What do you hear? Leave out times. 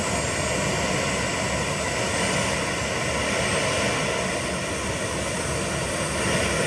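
Pulling tractor's engine running hard at full throttle through a pull.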